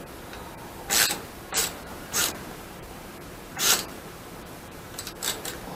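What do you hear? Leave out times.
Socket ratchet clicking in a handful of short bursts with pauses between, as nuts at a small engine's intake are worked by hand.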